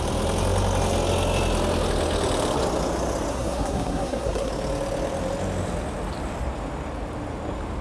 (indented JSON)
{
  "title": "Anderlecht, Belgium - Verheydenstr walk4 Cars at the corner with Sylvain Denayer str",
  "date": "2016-10-15 15:24:00",
  "description": "To this point Verheydenstr has been a one way street. Here traffic can move in both directions. There are more cars and it is a louder spot.",
  "latitude": "50.85",
  "longitude": "4.32",
  "altitude": "39",
  "timezone": "Europe/Brussels"
}